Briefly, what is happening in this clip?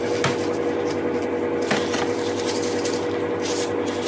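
Scattered small clicks and taps of new fuel injectors and their retainer clips being handled and snapped together.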